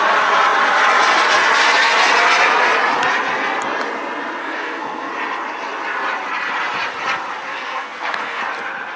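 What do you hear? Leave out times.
BVM Ultra Bandit model jet's JetCat P-200 gas turbine heard from the ground as the plane flies past overhead: a loud jet noise with sweeping, phasing tones as it moves.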